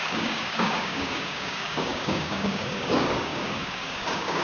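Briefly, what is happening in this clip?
HO-scale model train running along the track: a steady rushing noise with a few light clicks from the wheels and rail joints.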